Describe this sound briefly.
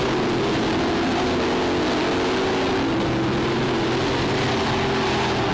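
Several limited late model dirt-track race cars with V8 engines lapping the oval. Their engine notes rise and fall together as they accelerate and lift around the track, loud and unbroken throughout.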